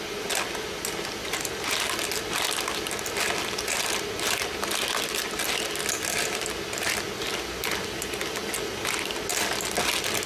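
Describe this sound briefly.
Clams in their shells clattering against each other and the pan as they are stirred with a spatula while cooking. The clicks are dense and irregular, over a steady low hum.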